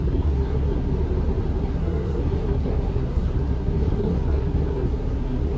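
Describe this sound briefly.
Steady low rumble inside the cabin of a DC Circulator transit bus as it runs.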